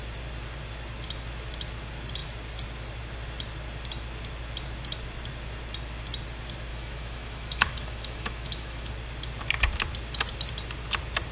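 Computer mouse and keyboard clicks: scattered single clicks at first, then a quicker run of louder clicks in the last few seconds, over a steady low hum.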